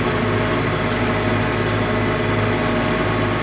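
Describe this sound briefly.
Case 125 tractor engine running steadily under load while pulling a 44-disc harrow, with knocks and rattles from the harrow.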